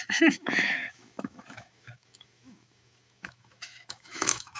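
Scattered light clicks, knocks and crunches from a small RC crawler truck and its cardboard-and-tape course as the tipped-over truck is handled and set back on its wheels, with a louder crunchy rustle about four and a half seconds in.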